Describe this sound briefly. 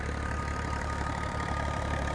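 New Holland 480 tractor's diesel engine running steadily, with a faint thin whine above the engine note.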